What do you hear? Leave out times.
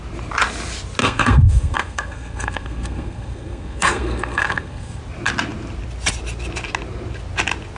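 Clear hard-plastic AAA battery case being handled and opened, with batteries pulled from its slots: scattered sharp plastic clicks and light knocks.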